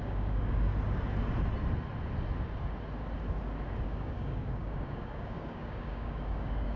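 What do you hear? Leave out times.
Steady low rumble of downtown city noise, rising and falling gently, with no sharp events.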